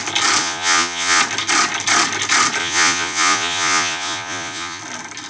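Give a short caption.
Hand-cranked 1920s Stewart Handy Worker vise-grinder being turned, its exposed spur gears whirring and clattering with rapid regular clicks as they spin the grinding wheel.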